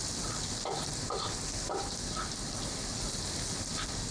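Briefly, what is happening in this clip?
Garlic sizzling in hot oil in a pan as it is sautéed and stirred, with irregular knocks and scrapes of the stirring utensil against the pan.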